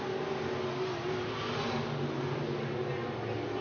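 IMCA Sport Modified race cars running laps on a dirt oval: a steady engine drone whose pitch wavers slightly as the field circles the track.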